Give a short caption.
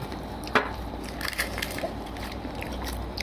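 Crisp fried fuchka (pani puri) shells being cracked open with the fingers and crunched while eating: irregular sharp crackles and clicks.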